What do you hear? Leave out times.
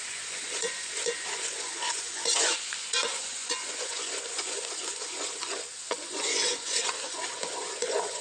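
Metal ladle stirring coconut-milk curry in an aluminium pot, scraping and clinking against the pot's sides.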